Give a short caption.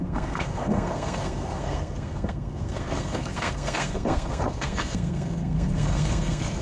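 Unpacking a cardboard box and pulling out aluminium telescope tripod legs: scattered light clicks, knocks and rubbing of cardboard and metal.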